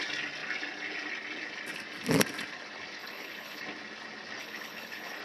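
Water running steadily from an outdoor pipe spout onto concrete, with a single thump about two seconds in.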